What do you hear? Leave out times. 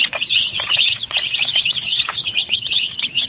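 A flock of baby chicks peeping nonstop, many high chirps overlapping each other throughout.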